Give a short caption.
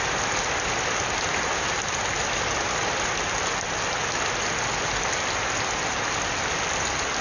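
Rain falling steadily on leaves and puddled ground, an even hiss throughout.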